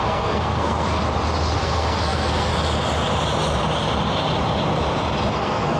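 Steady low rumble of vehicle engine and traffic noise as a semi tractor unit drives by, with a constant deep hum and no clear separate events.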